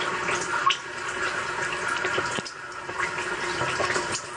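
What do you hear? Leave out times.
Water running into a front-loading washing machine's drum as it fills, heard from inside the drum: a steady rush of water with a steady hum underneath.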